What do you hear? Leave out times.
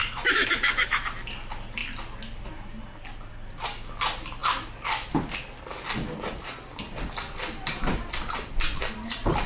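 Close-miked chewing and mouth sounds of a person eating by hand.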